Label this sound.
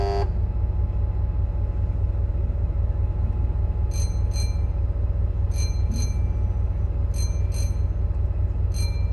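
train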